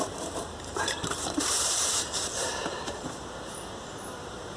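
Utility knife cutting through cardboard along a steel rule, a few scratchy strokes in the first two and a half seconds, the longest about two seconds in.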